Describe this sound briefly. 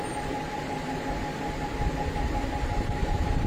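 A steady background hum and low rumble with a constant high tone running through it, like a fan or electrical appliance running in the room.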